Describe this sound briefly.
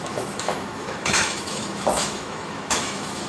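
Metal forearm crutches knocking and clinking on a hard floor as a person walks on them.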